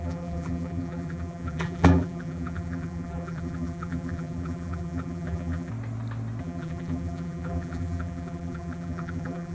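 A steady low hum throughout, with faint scattered clicks and wet handling as a flounder's innards are pulled out by hand. One sharp knock about two seconds in.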